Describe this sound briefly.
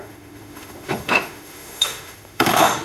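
CNC mill table jogging under its axis drive motors.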